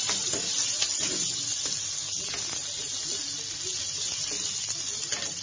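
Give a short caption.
Chopped onion and green chillies sizzling in hot oil in a kadhai, stirred with a spatula.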